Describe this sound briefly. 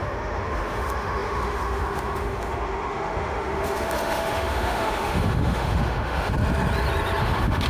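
1/16-scale RC Panzer IV tank running as it crosses rough ground, its engine sound steady and getting louder as it comes closer.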